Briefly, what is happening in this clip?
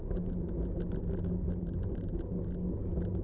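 Cyclocross bike ridden hard over rough off-road ground: a loud, steady rumble of tyres and wind, with occasional sharp knocks and rattles.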